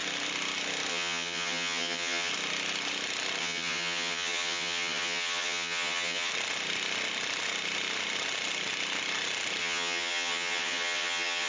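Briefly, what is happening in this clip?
20-volt cordless impact wrench hammering steadily and loudly without a break, turning the forcing screw of a bearing press to push the old front wheel bearing out of the steering knuckle.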